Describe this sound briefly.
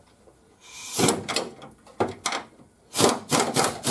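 Pneumatic air ratchet spinning out fender bolts: a short run.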